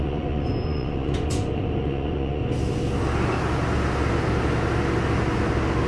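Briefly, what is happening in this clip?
Inside a NefAZ-5299-40-52 city bus: the engine runs with a steady low rumble.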